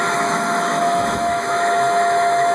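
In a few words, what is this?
Tesla coil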